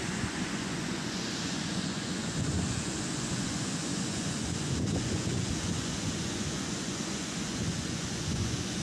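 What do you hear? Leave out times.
Sea surf breaking and washing up a sandy beach, a steady rushing hiss.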